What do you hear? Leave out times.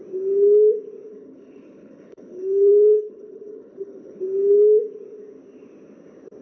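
Common emerald dove calling.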